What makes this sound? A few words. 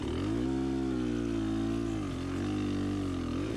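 motorcycle engine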